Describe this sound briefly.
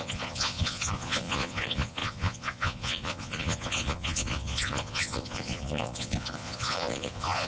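Close-up chewing of raw gizzard shad, with dense crisp crunching and wet mouth sounds.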